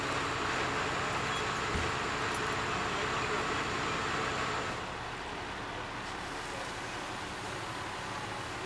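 A vehicle engine running steadily, with indistinct voices. A single knock sounds about two seconds in, and the running noise drops a little about five seconds in.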